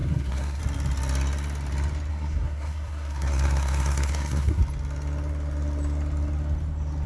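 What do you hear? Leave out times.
Bulldozer's heavy diesel engine running steadily.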